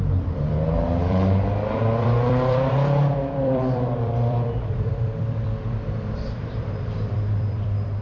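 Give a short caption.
Street traffic: a vehicle's engine running steadily.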